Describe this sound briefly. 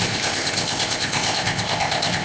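A turning tool cutting across the face of a large spinning blank of Albizia lebbeck wood on a lathe, a steady noisy shearing over the lathe's low hum. The cut breaks off briefly several times as the tool lifts.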